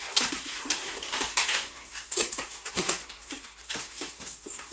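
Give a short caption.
A boxer and a pit bull puppy play-fighting on a hardwood floor: irregular scuffling and many quick clicks of claws and paws on the boards, with the dogs' own play noises mixed in, in uneven louder spells.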